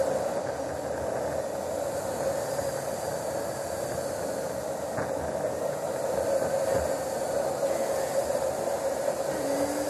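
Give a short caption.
Car engine and road noise while driving.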